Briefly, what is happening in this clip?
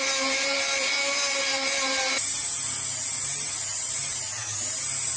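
A strip of sandpaper is pulled rapidly back and forth around a metal tube clamped in a vise, making a quick, even, rhythmic rasp.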